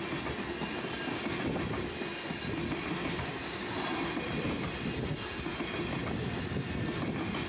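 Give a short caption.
Freight train's tank cars rolling past at close range: a steady loud rumble with wheels clattering over the rail joints.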